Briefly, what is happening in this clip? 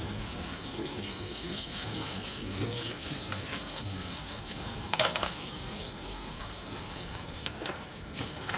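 A roosting colony of greater mouse-eared bats calling: many high-pitched squeaks and twitters at once, making a continuous chatter that swells and fades, with a few sharp clicks.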